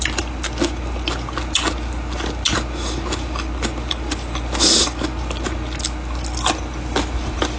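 Close-up eating sounds of someone chewing pieces of ripe mango: soft wet chewing with scattered sharp lip-smack clicks, and a brief hiss about four and a half seconds in.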